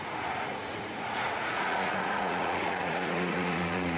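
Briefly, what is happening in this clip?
Saab twin-turboprop airliner taking off and climbing out: engine and propeller noise building to a loud drone with a low steady propeller hum.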